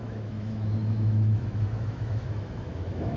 Rosenthaler Platz, Kiosk - crazy singer, by deddy has gone
04.03.2009 19:00
by deddy has gone, no longer johnny cash at this place, now here's a construction site. a crazy guy is singing weird things.
Berlin, Deutschland, 4 March 2009, 19:00